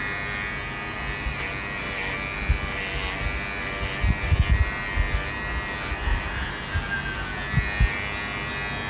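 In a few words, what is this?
hair clippers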